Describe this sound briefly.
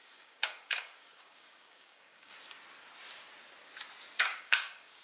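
Plastic screw-on lid of a Zojirushi stainless steel soup jar being handled and taken apart.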